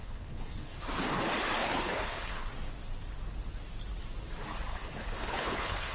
yokohama, harbour park, sea waves
At the harbour park in the night. Sea waves under a small passenger bridge. Mild wind on a warm summer night.
international city scapes - topographic field recordings and social ambiences
28 June 2011, 17:30